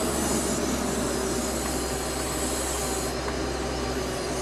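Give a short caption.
Compact wheel loader running, heard from inside its cab.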